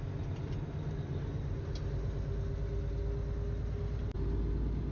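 Semi truck driving, heard from inside the cab: a steady low rumble of diesel engine and road noise, with a steady whine through the middle that cuts out briefly about four seconds in.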